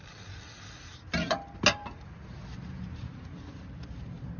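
Aerosol spray can hissing briefly, then two metallic knocks with a short ring about one and a half seconds in, the second sharp and the loudest, as the metal can is set down. Then soft rubbing of a paper towel wiping out the crankcase seal bore.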